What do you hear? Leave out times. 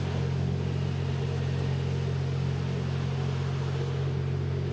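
Twilight Express Mizukaze diesel-electric hybrid train running, heard from its observation deck: a steady low engine drone with rail rumble underneath.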